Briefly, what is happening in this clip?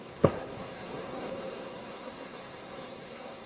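Aerial fireworks.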